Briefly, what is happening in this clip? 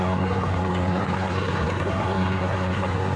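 John Deere 1010 tractor's four-cylinder engine running steadily under load while pulling a plow, with a fast, even beat of firing pulses.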